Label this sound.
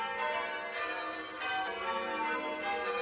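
church bells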